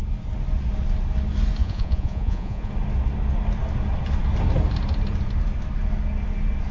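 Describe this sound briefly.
Running noise inside a Deutsche Bahn IC2 double-decker Intercity coach on the move.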